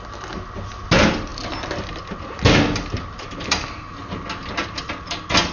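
Handling of a 12 V diesel heater's top cover while it is being taken off: two sharp knocks about a second and a half apart, then a few lighter clicks.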